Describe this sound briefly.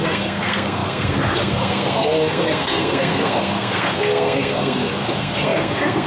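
Steady sizzle of food frying in a restaurant kitchen.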